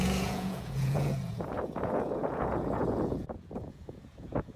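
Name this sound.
jeep engine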